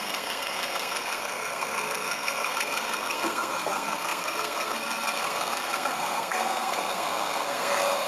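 Steady diesel engine sound from sound-equipped model diesel locomotives as the freight train runs toward the camera.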